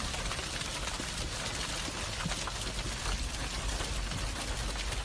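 Hail pelting a car's roof and body: a dense, rapid clatter of hailstone hits over a steady low rumble.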